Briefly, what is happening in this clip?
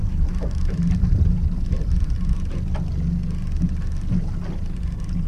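Steady low rumble of a small aluminium boat on open water, with faint scattered ticks and clicks.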